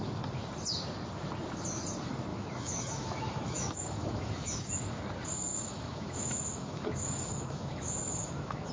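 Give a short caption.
A small bird singing: a run of high, thin, downward-slurred notes.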